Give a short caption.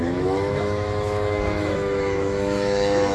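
Giant-scale radio-controlled model airplane's propeller engine running in flight, its pitch sagging and climbing again several times.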